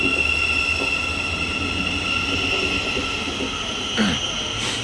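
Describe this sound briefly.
Thameslink Class 700 electric multiple unit alongside the platform, its electrics giving a steady high-pitched whine over a low rumble.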